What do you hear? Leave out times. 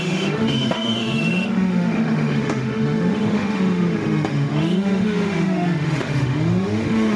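Several car engines revving hard again and again, their pitch rising and falling over and over and overlapping one another, over a steady held tone.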